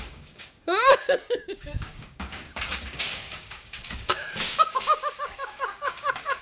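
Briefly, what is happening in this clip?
A Labrador's claws clicking and scrabbling on a vinyl floor as it runs for a ball, with short high excited whines in between.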